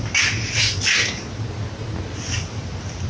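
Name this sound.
cooking oil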